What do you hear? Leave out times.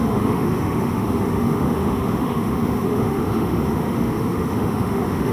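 A steady low outdoor rumble with a faint hiss above it, holding at an even level throughout.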